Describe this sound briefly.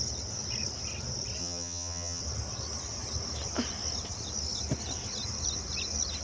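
Insects chirring in a faint, steady high-pitched trill that pulses quickly and never stops, over a low rumble.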